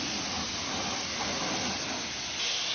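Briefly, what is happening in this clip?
High-pressure washer jet spraying water onto a car's wheel and bodywork, rinsing off the foam.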